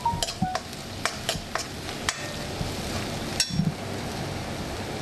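Shallots, green chilli and coriander leaves frying in coconut oil over a high flame, with a steady sizzle. A metal spoon stirs them, scraping and clicking against the pan about seven times. The onions are nearly browned and their water has cooked off.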